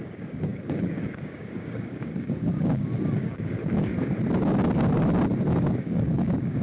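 Wind buffeting the microphone of a camera on a sailing boat under way, with water rushing past the hull; it grows louder about four seconds in.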